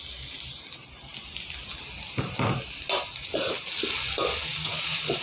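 Onion, carrot and cabbage sizzling in an aluminium wok. From about two and a half seconds in, a slotted metal spoon scrapes and knocks against the wok as they are stirred, and the sizzle grows louder.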